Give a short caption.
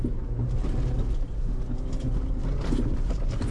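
A 2024 Chevrolet Colorado ZR2 Bison's 2.7-litre turbocharged four-cylinder pulls hard.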